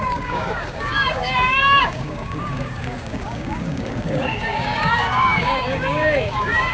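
High-pitched shouts of girls on a lacrosse field, called out in two spells of a couple of seconds each, over a low steady rumble.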